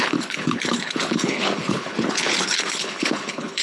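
Footsteps on a sandy, gritty trail: a string of irregular scuffing steps.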